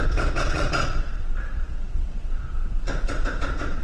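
Paintball markers firing in two rapid bursts of about five or six pops each, one at the start and one near the end.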